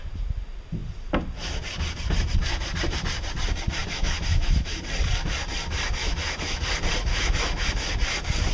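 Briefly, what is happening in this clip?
Sandpaper rubbed by hand along a fiberglass boat pontoon hull, steady rasping strokes.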